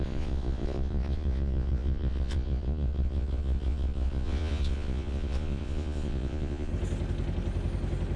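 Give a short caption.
A sailboat's auxiliary motor running steadily under way, pushing the boat along below full throttle.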